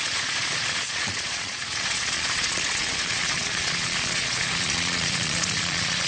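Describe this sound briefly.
Hot oil sizzling steadily in a wide steel wok as two whole chickens deep-fry, a dense hiss with fine crackling throughout.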